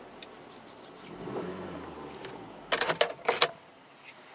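Car keys jangling and clicking in the hand, a quick cluster of sharp metallic clicks lasting under a second about two and a half seconds in.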